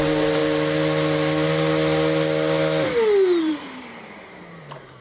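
Electrolux Intensity upright vacuum cleaner running loud and steady with its motor and brushroll on carpet, then switched off about three seconds in, its whine falling steadily in pitch as the motor winds down.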